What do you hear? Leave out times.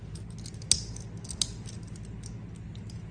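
Light clicks and clinks of wristwatches and their metal bracelets being handled.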